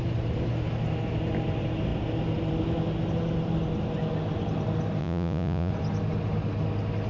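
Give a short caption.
Vehicle engines running steadily as a pickup truck is towed out of soft sand by a tracked carrier.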